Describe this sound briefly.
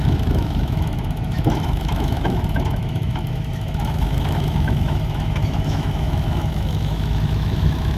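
Diesel tractor engines running steadily under load while pulling a trolley through deep sand.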